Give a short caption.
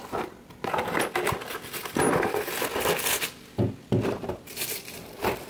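Cardboard box opened by hand: a few light clicks and taps as the flap is worked open.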